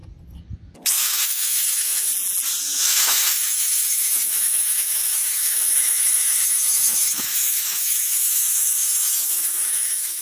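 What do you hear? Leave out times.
Angle grinder with an abrasive disc grinding a steel knife blank clamped in a vise.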